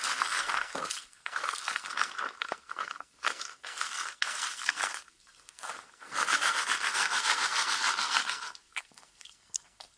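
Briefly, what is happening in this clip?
Sand and gravel grinding and rattling in a plastic gold-prospecting sieve stacked on a gold pan as it is shaken in river water, with water sloshing and draining through.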